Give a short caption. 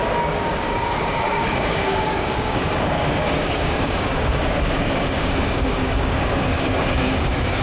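SBB double-deck electric multiple unit (Stadler KISS) passing on the track, its running noise growing steadily louder as it approaches.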